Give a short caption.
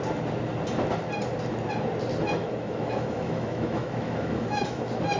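Diesel railcar running on single track, heard from inside the driver's cab: a steady engine drone under the clickety-clack of the wheels passing over rail joints, with scattered clicks throughout.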